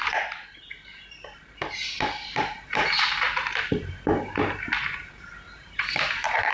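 Angora cat crunching dry kibble from a plastic bowl: irregular sharp crunches and clicks of pellets against the bowl, in three bursts of chewing with short pauses between.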